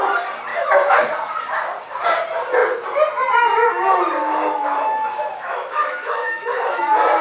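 Dogs barking and yipping, then a long drawn-out howl with a slightly falling pitch from about three seconds in, more short yips, and another long howl near the end.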